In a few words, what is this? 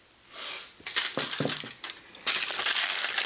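aluminium foil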